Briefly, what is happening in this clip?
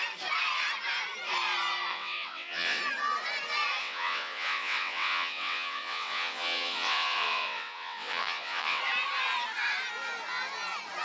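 A crowd of schoolchildren shouting and chattering all at once, a dense, loud din of many young voices with no break.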